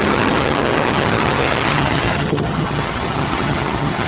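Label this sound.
ocean waves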